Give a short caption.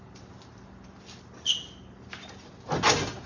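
Dixie Narco drink vending machine being walked across a concrete floor on its corners, its base scraping and grinding in several rough bursts.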